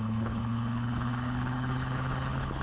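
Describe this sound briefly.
Go-kart engine running hard around a lap: its pitch climbs slowly under acceleration, drops off when the throttle comes off, and climbs again, several times over.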